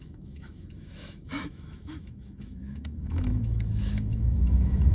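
A person sniffling and taking short, gasping breaths, as though crying, close to the microphone. The car's low engine and road rumble grows louder from about three seconds in.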